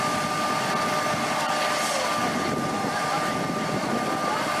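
A large cargo ship running in under power toward the beach for deliberate beaching: a steady, even noise of engine and water with a faint steady whine through it.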